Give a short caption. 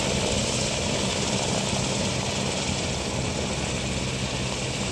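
Large helicopter flying low, a steady deep rotor and engine drone with a steady high turbine whine over it.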